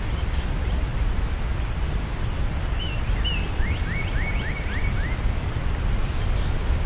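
Outdoor ambience: a steady low wind rumble on the microphone, with faint bird calls over it. There are a couple of short notes about two and a half seconds in, then a quick run of about six rising chirps.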